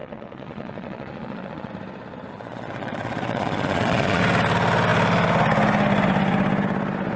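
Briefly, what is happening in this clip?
Small engine of a homemade miniature tractor running, getting louder as the tractor drives past pulling a small slurry tank.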